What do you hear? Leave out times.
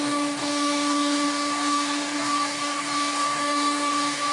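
fCarve CNC router spindle running at a steady whine as the bit cuts through a large sheet of board, with the hiss of the cut underneath.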